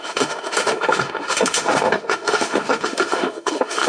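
Light, irregular clicks and taps of a toy and its plastic and cardboard packaging being handled as it is freed from its ties.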